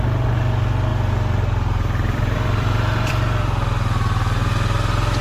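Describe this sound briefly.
Honda ATV engine running steadily as the four-wheeler drives along, towing a trailer, a constant low engine hum. The sound changes abruptly several times.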